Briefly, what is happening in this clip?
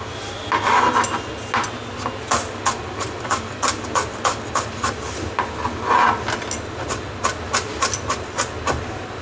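Chef's knife mincing garlic cloves on a plastic cutting board.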